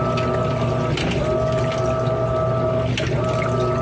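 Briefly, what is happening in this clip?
Electrolux LAI17 17 kg top-load washing machine agitating a load of jeans and shorts in water.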